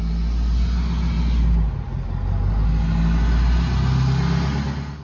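Pickup truck driving slowly over a grassy farm lane: the engine runs with a steady low rumble that wavers a little in pitch, with tyre and ground noise over it. The sound cuts off abruptly at the end.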